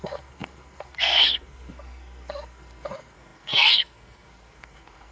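Eurasian eagle-owl chick giving hoarse, hissing food-begging calls, twice: one about a second in and one a little before four seconds. A few faint clicks sound in between.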